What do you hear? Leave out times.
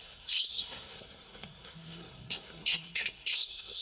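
Newborn baby macaque screaming in distress: a string of shrill, high-pitched squeals, each rising and falling, repeated over and over with short gaps. This is the cry of an infant being pushed away and denied the breast by its mother.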